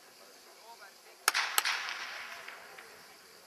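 Starting pistol fired to start a sprint race: a sharp crack about a second in, a second crack about a third of a second later, then a fading wash of noise.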